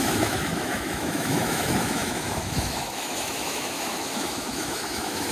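Bow wave rushing and splashing against a sailboat's hull as it moves steadily through the sea.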